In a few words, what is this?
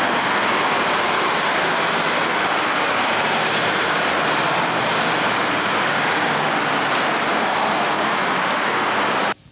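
traffic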